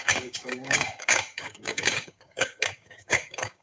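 Bar spoon stirring clear ice cubes in a chilled highball glass, with quick uneven clinks of ice and metal against glass, about four a second.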